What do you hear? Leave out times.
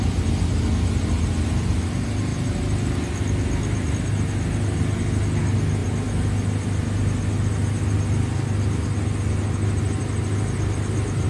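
An engine-driven generator running with a steady low hum, unchanging throughout. A faint high, pulsing trill of insects sits above it.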